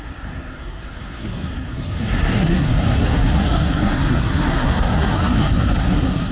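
Ocean surf: a wave breaks about two seconds in, its rushing noise swelling and staying loud for about four seconds, then fading as the foam washes up the sand.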